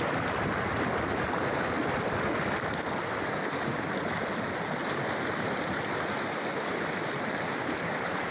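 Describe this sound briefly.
Fast river water rushing through a rock chute and over granite slabs at a cascade.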